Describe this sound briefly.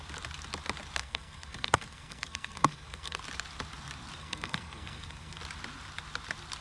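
Rain falling steadily, with many sharp drops ticking on nearby surfaces, over a low steady hum.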